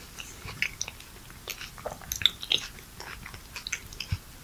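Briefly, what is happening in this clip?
Close-up chewing of a banana eaten with its peel on: faint, scattered wet mouth clicks and smacks.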